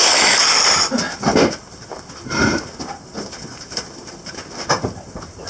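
Angle grinder cutting through the centre of a sprayer wheel with a loud, hissing whine that cuts off about half a second in. After that come a few dull knocks and clunks from handling the tool and the wheel.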